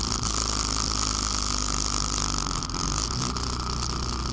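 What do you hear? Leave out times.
Honda Transalp motorcycle engine running at a steady road speed with wind rushing past, over a constant clicking from the rattling front-wheel camera mount.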